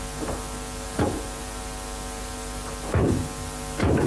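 A steady hum with a few short mechanical knocks from pneumatic trainer equipment, the two loudest about three and four seconds in.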